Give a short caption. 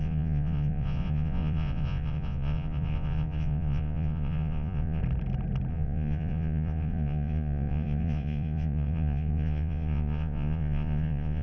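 Engine of a slow-moving vehicle running steadily, a constant low hum with a steady noisy rush over it.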